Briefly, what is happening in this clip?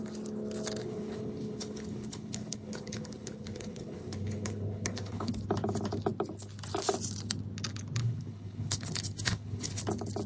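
Small precision screwdriver turning brass terminal screws and hands handling the drill's metal switch housing: a run of light irregular clicks, ticks and scratches.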